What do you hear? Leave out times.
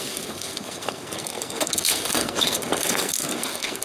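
Small dry sticks being snapped by hand and laid onto a small, newly lit campfire: irregular sharp snaps and crackles with some rustling.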